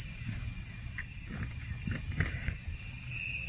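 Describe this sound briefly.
A chorus of night insects keeps up a steady high-pitched trill, with a few light clicks and knocks of camp gear being handled.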